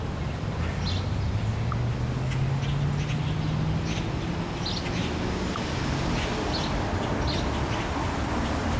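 Small birds chirping in short, high calls every second or so over a steady low rumble. An engine's low drone rises in pitch from about half a second in, then fades back into the rumble.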